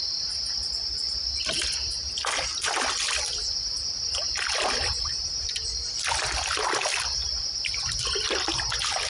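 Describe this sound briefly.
A steady high insect chorus of crickets, with scattered splashes and knocks as a tilapia is hooked on a pole and brought in from the water.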